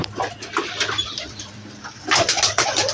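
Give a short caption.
Domestic pigeons cooing.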